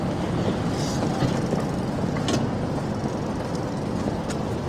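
Popcorn vending machine running through its popping cycle: a steady mechanical rumble with a few faint ticks.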